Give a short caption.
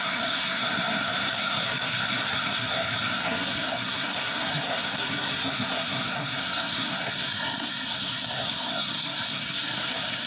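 3D printer running a print: its stepper motors give a steady whine of several tones that shift in pitch as the head moves, over a constant hiss.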